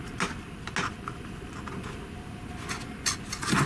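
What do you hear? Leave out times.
Thin wooden strips and small wooden blocks being handled and set down on a plastic cutting mat.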